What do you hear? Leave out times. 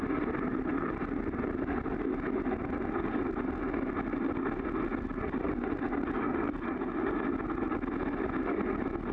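Dog sled running over a packed snow trail, its runners giving a steady, unbroken noise that comes through muffled by the sealed action-camera case.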